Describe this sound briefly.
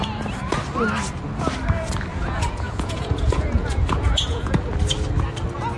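Tennis rally on an outdoor hard court, opening with a serve: a series of sharp pops as the racket strings hit the ball and the ball bounces on the court.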